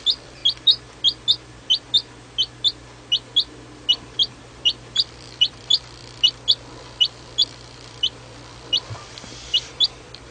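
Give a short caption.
Young chicken chick, a few weeks old, peeping repeatedly.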